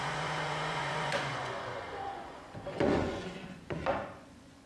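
Electric heat gun running steadily; about a second in there is a click and its fan winds down, the pitch falling over the next couple of seconds. A loud knock about three seconds in and two lighter knocks a second later come from the heat gun and the 3D-printed plastic housing being handled.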